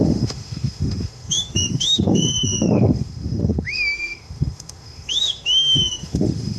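Gusts of wind buffeting the microphone, with short whistled bird calls repeated many times, each a quick upward swoop that settles on a held note.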